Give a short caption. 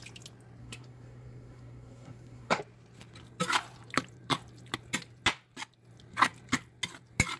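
A slotted metal spatula stirring tomato sauce into ground meat in a skillet.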